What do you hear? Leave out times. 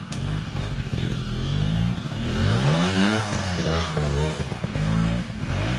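Trials motorcycle engines revving in repeated short blips and rises as riders work the bikes over logs and roots.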